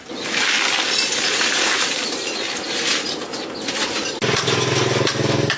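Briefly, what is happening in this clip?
Light metallic clinks and scrapes from a steel chainsaw guide bar being handled and marked.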